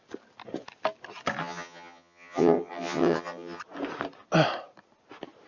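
A man breathing hard and grunting with effort, mixed with footsteps and scuffs on dry ground, while he carries a heavy hewn timber beam on his shoulder.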